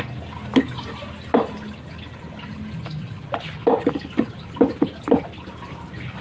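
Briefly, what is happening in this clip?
Small cut wooden blocks knocking against each other and a plywood board as they are set down and stacked: irregular short wooden clacks.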